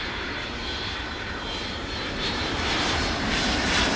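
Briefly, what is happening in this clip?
Jet airliner flying in and passing low overhead: its engine noise grows steadily louder, with a thin fan whine that slides slowly down in pitch as it goes by.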